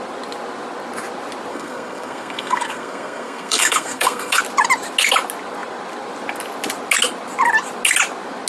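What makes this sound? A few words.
spoon and bowl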